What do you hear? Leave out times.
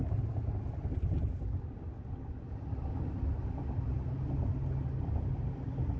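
Steady road and engine rumble of a car on the move, heard from inside the cabin.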